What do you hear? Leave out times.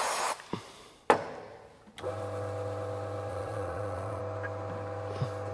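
A short aerosol spray of degreaser hisses.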